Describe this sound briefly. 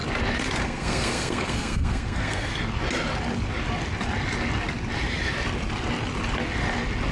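Mountain bike riding on a dirt trail: a steady rumbling noise with a few sharp knocks.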